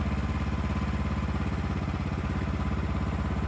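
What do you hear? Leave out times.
An engine idling steadily.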